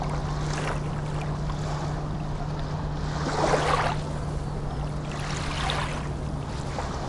playa de ceuta, cerca de calle del veintiocho
playa beach vceuta africa spain espana waves wellen olas gente people menschen atmo
Ceuta, Spain, 16 July 2010, ~14:00